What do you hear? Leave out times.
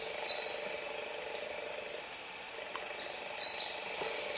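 Small woodland birds calling faintly: short runs of about four quick, very high notes and pairs of sweeping whistled notes, repeated several times, over a faint steady hum.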